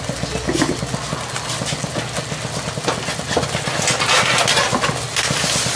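Thick toor dal simmering in a pot on a gas stove, its bubbles bursting in irregular pops that come more often in the second half, over a low steady hum.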